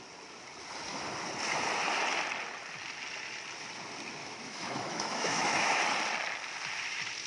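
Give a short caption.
Small waves breaking and washing up over a shingle beach of wet, rounded pebbles.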